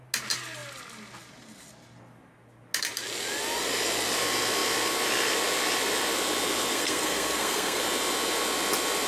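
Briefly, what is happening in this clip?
12-volt DC dynamotor (electromechanical motor-generator) started by jumpering its solenoid: two sharp clicks.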